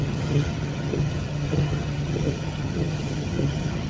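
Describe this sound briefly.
Inside a moving car in hurricane wind and heavy rain: a steady low engine and road drone with the hiss of rain and wind on the body.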